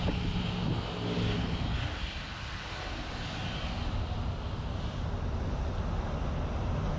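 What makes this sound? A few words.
truck engine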